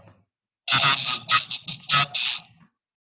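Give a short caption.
A person's voice coming over a video-call connection, harsh and hissy, in three bursts with abrupt silent gaps between them, too garbled to make out words.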